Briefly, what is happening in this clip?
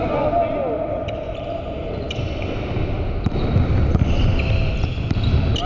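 Basketballs bouncing on a hardwood gym floor with many sharp knocks during play, echoing in the hall, under players' untranscribed calls and chatter.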